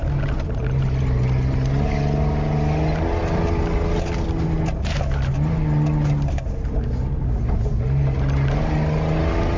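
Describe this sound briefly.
Mitsubishi Pajero 3.0 L V6 engine pulling over a rough dirt track, heard from inside the cabin, its revs rising and falling again and again with throttle and gear changes. Occasional knocks and scrapes break in over the bumps.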